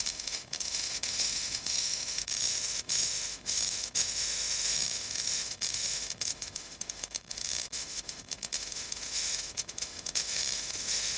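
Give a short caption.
Wire-feed welder arc crackling with irregular pops as a bead is run across the engine mount over metal that is not clean.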